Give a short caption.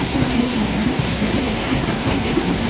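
Rain-swollen waterfall pouring into a churning pool: a loud, steady rush of water that does not change.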